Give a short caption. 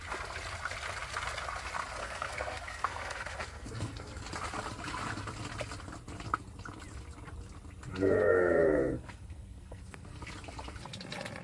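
Muddy water and silt pouring and trickling out of a tipped plastic jug into a wire basket strainer holding live eels, with uneven splashes and small clicks.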